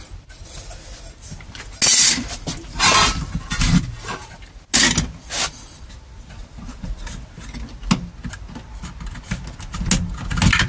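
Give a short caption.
Irregular knocks, clicks and light metallic clinks of objects being handled on a workbench, with soft rustling between them.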